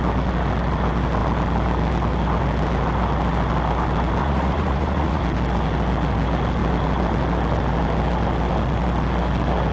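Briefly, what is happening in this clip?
Steady low drone of a large car ferry's engines and machinery heard on deck, with an even rushing noise over it.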